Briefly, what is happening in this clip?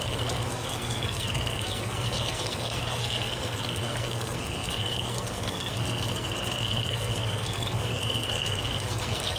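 Steady rain falling.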